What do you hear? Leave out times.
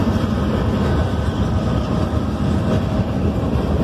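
Steady low road rumble and wind noise from a car driving at speed.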